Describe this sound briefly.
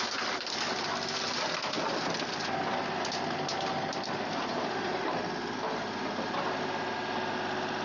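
Mini excavator (ユンボ) engine running steadily while its grab attachment tears into a wooden house wall.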